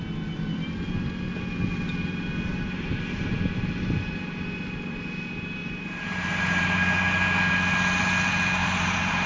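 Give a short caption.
John Deere 8320RT tracked tractor, with its 9-litre PowerTech six-cylinder diesel, running under load while pulling a semi-mounted plough. Steady high whining tones sit over the engine hum.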